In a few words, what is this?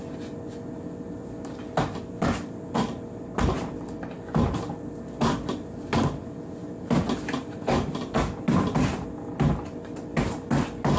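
rattan ring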